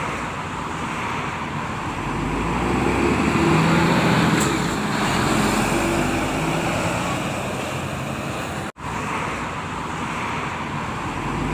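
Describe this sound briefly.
Road traffic passing.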